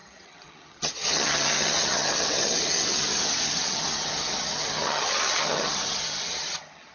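Kranzle 1122TST electric pressure washer spraying: a loud, steady hiss of water from the gun with the pump running under it. It cuts off just after the start, comes back on with a click about half a second in, and stops again about a second before the end.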